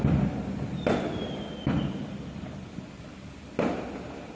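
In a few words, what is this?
fireworks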